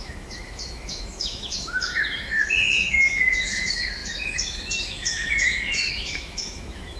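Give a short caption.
Chorus of several songbirds singing over one another: rapid high trills of quick repeated notes and short falling whistled phrases, with two brief lulls.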